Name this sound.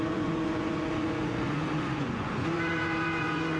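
motorcycle engine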